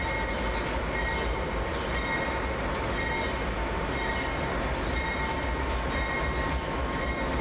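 Light engine move of diesel freight locomotives, with no cars behind them, rolling past: a steady low engine rumble carrying a steady whine, with scattered sharp ticks from wheels on the rails.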